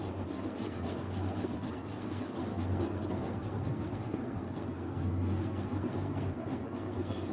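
Felt-tip sketch pen rubbing on paper as it colours in a shape, a steady scratchy sound of quick repeated strokes.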